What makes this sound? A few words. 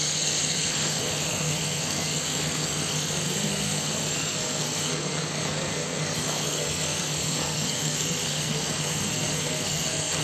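welding arc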